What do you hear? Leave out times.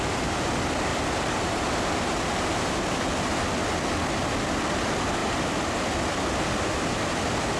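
Victoria Falls, the Zambezi River pouring over a wide rock lip into the gorge: a loud, steady rush of falling water.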